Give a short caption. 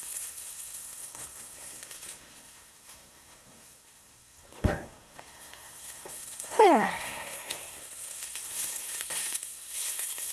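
Sausage patties sizzling in a cast-iron skillet on a wood cook stove, with a metal spatula clicking and scraping against the pan as they are moved and turned.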